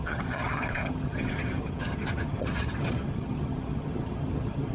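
Handling noise of an old Flatfish fishing lure being lifted out of its small cardboard box: light rustling and scraping of cardboard in short spells about half a second in and again around two to three seconds in, with one small click about two and a half seconds in.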